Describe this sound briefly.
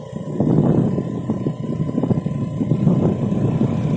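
Wind rushing over the microphone of a moving two-wheeler, with its engine running underneath.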